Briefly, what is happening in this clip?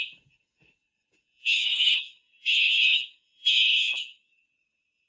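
Simplex TrueAlert fire alarm horns sounding in the temporal-three evacuation pattern.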